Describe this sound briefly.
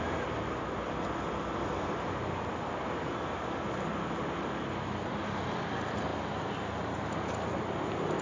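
Motorcycle ride through dense, slow city traffic: steady engine and road noise from the bike and the scooters and cars around it, with engine pitch rising and falling a few times as they pull away.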